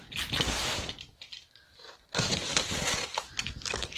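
Utility knife slicing through packing tape on a cardboard box, with scratchy, crinkling rasps of tape and cardboard. The cutting pauses for about a second in the middle, then starts again.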